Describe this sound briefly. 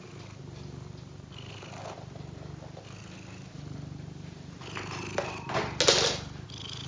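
Blue-point cat purring steadily.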